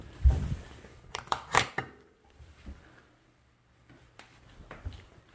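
A few dull thumps, then a quick run of sharp clicks about one and a half seconds in, from a handheld phone being handled and moved about. A quiet stretch follows in the middle, then a few faint ticks.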